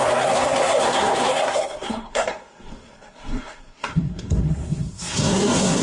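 Electric Eel Model C drain-cleaning machine running with a steady motor hum and spinning cable, then shutting off about one and a half seconds in. A few clicks and knocks follow, and about five seconds in water starts running hard from the laundry tub faucet.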